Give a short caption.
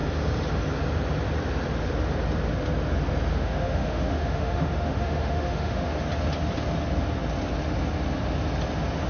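Heavy diesel machinery running steadily: a Kobelco crawler excavator and a sand-dredge pump engine together make one continuous deep drone, even in level throughout, with faint steady hums above it.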